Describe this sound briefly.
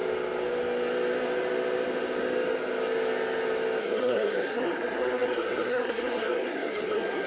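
Hydraulic pump of a radio-controlled model excavator whining steadily while the boom and arm swing and work, its pitch holding nearly level throughout.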